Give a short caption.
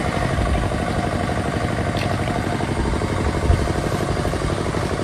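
A small engine drones steadily.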